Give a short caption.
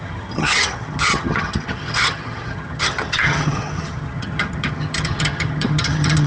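Hand ratchet with an 18 mm socket clicking in short runs as the rear wheel hub bearing's mounting bolts are worked loose.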